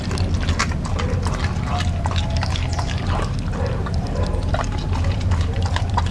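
Doberman eating raw food close to the microphone: irregular wet smacking, licking and chewing clicks, over a steady low hum.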